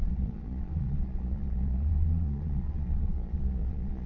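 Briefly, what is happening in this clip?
Low, steady rumble of a Tesla Model Y rolling slowly through a parking lot as it drives itself under Smart Summon.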